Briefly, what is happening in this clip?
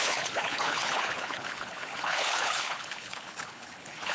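Wet mud and shallow water sloshing and squelching as a person works through them.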